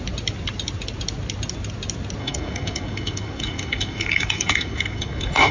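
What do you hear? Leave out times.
Antique verge fusee pocket watch (a 1735 pair-case watch by Abraham Blanchard, London) ticking faintly in a quick, even beat.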